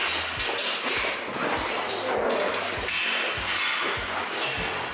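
Excited dogs jumping against wire kennel pens, the metal panels and gate rattling and clanking in quick irregular knocks, with a few short barks mixed in.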